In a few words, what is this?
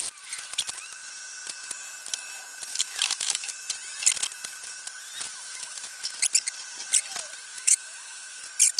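MIG welder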